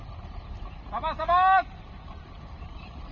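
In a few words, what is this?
shout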